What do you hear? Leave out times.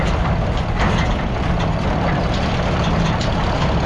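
Vintage Farmall tractor's four-cylinder engine running steadily as the tractor drives across a field.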